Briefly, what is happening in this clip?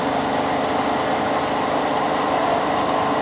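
Steady hum and whine of workshop machinery with several steady tones.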